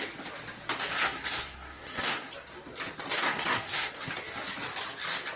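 Cardboard boxes being opened and rummaged through by hand: irregular knocks, scrapes and rustles of cardboard flaps and packaging, a dozen or so short clatters.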